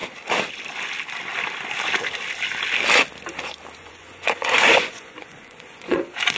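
Water poured from a bucket into a freshly dug planting hole, splashing and sloshing onto the soil for about three seconds. Then a sharp knock followed by the scrape and fall of soil thrown from a shovel.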